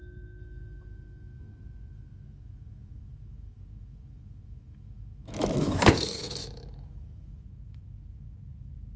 An old manual cash register open and close, a coin rattle and whirr
would love to see where and how it's being used.